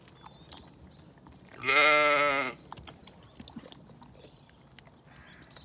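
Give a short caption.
Zwartbles sheep bleating at a water trough.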